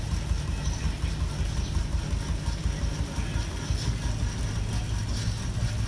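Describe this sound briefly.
Fixed-gear bicycle spinning on indoor rollers: the tyre and roller drums running with a steady low rumble, pulsing quickly and evenly as the rider pedals.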